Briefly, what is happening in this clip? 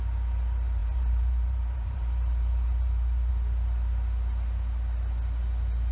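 Running sound inside the motor car of an Izukyu 8000-series (ex-Tokyu 8000) electric train.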